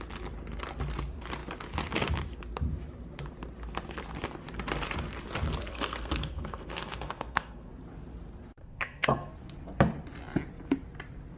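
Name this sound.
packaging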